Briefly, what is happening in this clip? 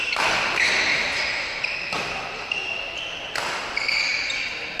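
Badminton rally.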